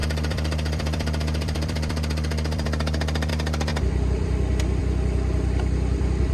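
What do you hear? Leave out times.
Mini skid steer's engine running steadily.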